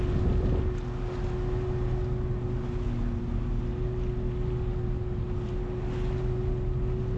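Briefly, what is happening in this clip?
Fishing boat's engine running steadily underway: a constant low drone with one steady hum-like tone, with wind buffeting the microphone.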